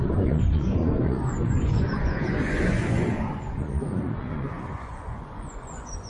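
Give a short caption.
Road traffic.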